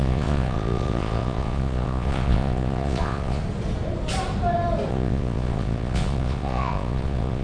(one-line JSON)
{"title": "UK - Ambience Gatwick Airport north terminal - 13 13 - 03 11 2010", "date": "2010-11-03 13:13:00", "description": "waiting for my flight. The screaming Italian family; people missing the plane and I am about there...", "latitude": "51.16", "longitude": "-0.18", "altitude": "69", "timezone": "Europe/London"}